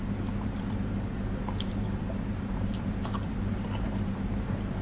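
Close-up eating sounds of chicken feet curry and rice being eaten by hand: a few scattered soft, wet clicks of chewing and fingers working the curried rice. A steady low hum runs underneath.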